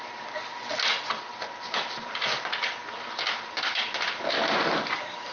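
Small steel washers and bolts clinking and clicking as they are handled and fitted by hand, an irregular string of light metallic taps, some with a brief ring.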